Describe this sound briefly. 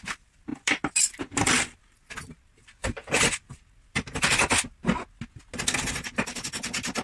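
Rapid metallic clinks, clatters and scrapes of hand tools and fasteners as a car's front wheel and front wing are taken off.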